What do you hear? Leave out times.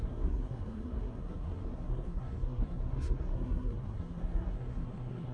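Steady low rumble of a car's tyres and running gear on a snow-covered motorway, heard from inside the cabin.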